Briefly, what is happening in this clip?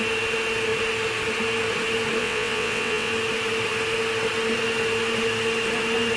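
Push-button countertop blender running, puréeing fresh corn kernels with water into a thin milky liquid.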